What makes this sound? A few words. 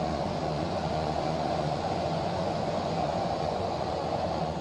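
propeller aircraft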